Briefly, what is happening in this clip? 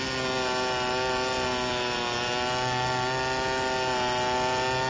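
Two-stroke chainsaw ripping lengthwise through a mahogany log in a freehand milling cut.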